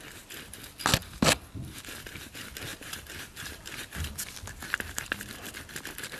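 Worn B58 electric water pump, just removed, turned by hand: a gritty rattling of many fine ticks from its failing shaft bearing, a sign of play in the shaft and bearing wear. Two sharp knocks come about a second in.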